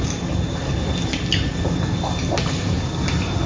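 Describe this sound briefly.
Plastic fork scraping and clicking against a clear plastic plate while scooping up mac and cheese, a few sharp clicks scattered through, over a low steady hum.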